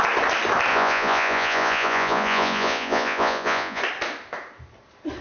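A small group of people clapping, with voices mixed in; the applause dies away about four and a half seconds in.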